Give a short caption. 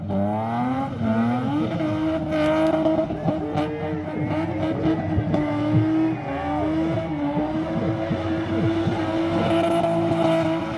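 Car engine held at high, steady revs while the car spins its rear wheels in doughnuts, with tyre squeal.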